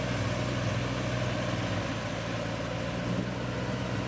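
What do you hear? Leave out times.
Diesel farm tractor engines running steadily under load while pulling rotary tillers through flooded paddy mud. The engine note breaks off and picks up again a few times.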